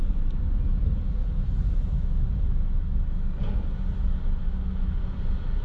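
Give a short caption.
Engines running with a steady low drone, with a couple of faint knocks.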